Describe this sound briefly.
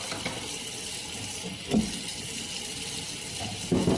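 Water running from a tap into a sink, a steady rush.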